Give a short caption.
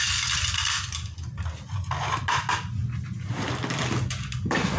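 Dry cat kibble shaken out of a plastic bag and rattling into a plastic feeding tray, with the bag crinkling; irregular short pours.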